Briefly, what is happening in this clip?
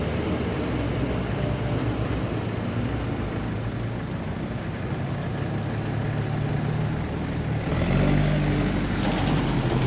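Mitsubishi Colt Diesel light truck's diesel engine running at low speed as the truck creeps along a wet, muddy, rutted road.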